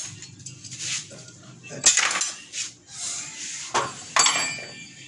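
A small metal wrench dropped onto a drum-tight screen-printing mesh, bouncing on it with a series of sharp metallic clinks and taps, the strongest about two seconds in and near the end, where it rings briefly. The bounce shows how tight the mesh is stretched.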